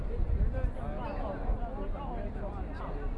Packed with people on the roads to protest government